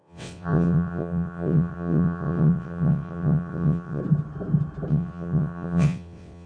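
Fetal heartbeat heard through an ultrasound machine's Doppler audio: a fast, even pulse of about 145 beats a minute, within the normal range for a fetus. It starts abruptly and cuts off about six seconds in.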